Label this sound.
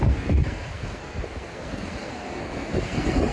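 wind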